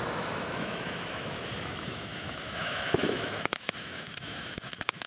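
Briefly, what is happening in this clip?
Consumer fountain firework lit and spraying.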